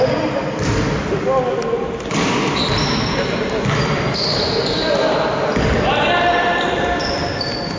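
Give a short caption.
A basketball bouncing on a gym floor during play, with sneakers squeaking and players calling out across a large echoing hall.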